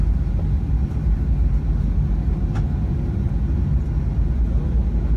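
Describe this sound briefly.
Cabin noise inside an airliner taxiing after landing: a steady low rumble from the engines and wheels, with a faint steady hum and a few light knocks.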